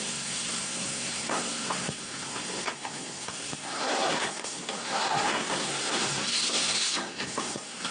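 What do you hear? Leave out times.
Automatic packaging machine running through its cycle: motors whirring up in pitch and parts clacking.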